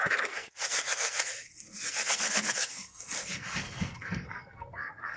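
A series of faint, rough rubbing strokes, roughly one a second, with a hissy rasp.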